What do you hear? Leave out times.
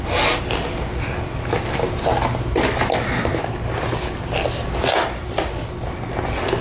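Vinyl gutter pieces being fitted together by hand: plastic scraping and scattered light clicks and knocks as a 90-degree corner piece is slid onto a joiner on a straight section.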